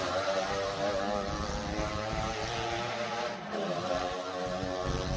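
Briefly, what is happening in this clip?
Motorcycle engine revving inside a wooden well-of-death drum as the rider sets off.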